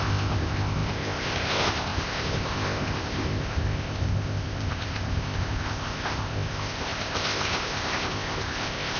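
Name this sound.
boat engine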